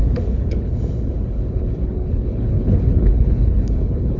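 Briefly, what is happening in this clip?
Steady low rumble of a car's engine and tyres on the road, heard from inside the cabin while driving slowly.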